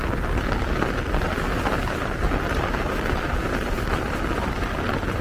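Soft rain falling: a steady, even hiss.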